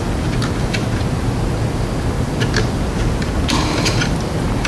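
Scattered small plastic clicks and light cable rustling as wiring and a temperature-sensor connector are handled inside a PC case. The loudest click comes about two-thirds of the way through.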